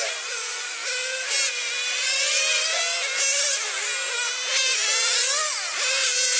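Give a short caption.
Several radio-controlled nitro cars racing, their small glow engines buzzing at high pitch and revving up and down one after another as they lap the track.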